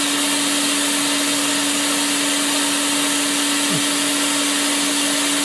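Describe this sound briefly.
Laser cleaning machine running steadily: an even hum with a constant low tone over a wide hiss, without changing.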